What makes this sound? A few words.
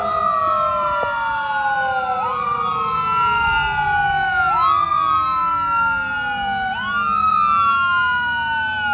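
siren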